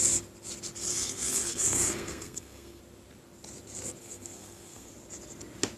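Stylus scratching on a tablet screen in short strokes, faint, as handwritten notes are rubbed out with the eraser tool; a sharp tap of the stylus near the end.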